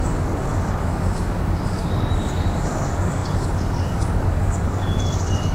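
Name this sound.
engine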